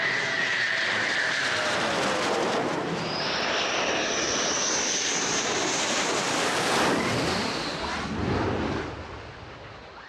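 Fighter jets passing low overhead: a Eurofighter Typhoon's jet whine falls in pitch as it goes by, then an F-15's high whine rises as it comes in. The loud jet noise fades away over the last few seconds.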